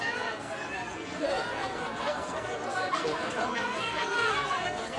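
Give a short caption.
Overlapping chatter of several people talking at once, steady throughout, with no single clear voice.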